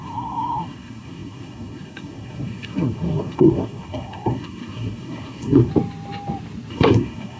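Sea-fishing reel being wound in short spells, each spell giving a brief steady whine, about every one and a half to two seconds, with a few dull knocks of rod and reel handling between them. A hooked fish is being reeled up from the seabed.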